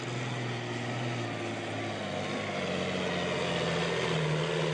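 V12 engine of a Mercedes-Benz pulling truck running at full throttle under load as the truck drags a pulling sled. The engine note climbs a little about halfway through.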